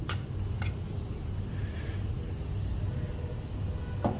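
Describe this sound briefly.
Mysore bonda batter balls deep-frying in hot oil, sizzling and bubbling steadily over a low hum.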